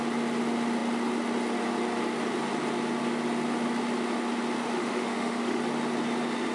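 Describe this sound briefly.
Vineyard tractor's diesel engine running steadily as one continuous drone.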